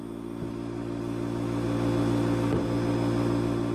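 Air rushing through a trigger-operated tyre inflator into a lawn mower tyre over a steady low hum, swelling and then easing off, with one sharp click a little under three seconds in.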